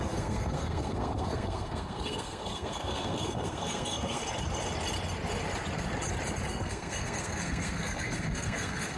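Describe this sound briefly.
Steam road engine running on the road, with a continuous mechanical clatter and hiss.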